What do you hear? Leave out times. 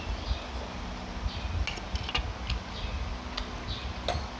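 Eating sounds of someone chewing a mouthful of noodle soup: about five sharp, scattered clicks, with faint bird chirps in the background.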